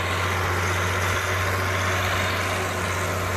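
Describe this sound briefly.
Heavy diesel engine running steadily under towing load, with a constant low drone.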